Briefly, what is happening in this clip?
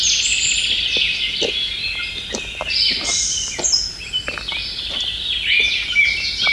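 Several songbirds singing at once, a dense mix of chirps and trills.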